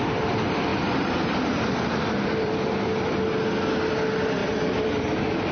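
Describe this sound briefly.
An Indian Railways WAP-7 electric locomotive and LHB coaches pass close by, with a loud, steady rumble of wheels on the rails.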